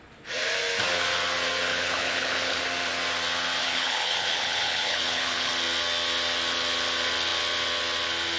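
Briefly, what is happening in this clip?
Cordless drill boring an anchor hole overhead into a concrete ceiling for an HKD drop-in anchor.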